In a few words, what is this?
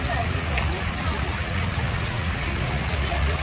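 fountain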